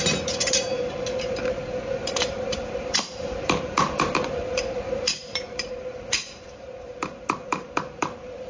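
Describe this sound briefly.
Farrier's hammer tapping on horseshoe nails at a horse's hoof: a long run of sharp metallic taps, irregular, in quick pairs and short bursts with brief pauses between.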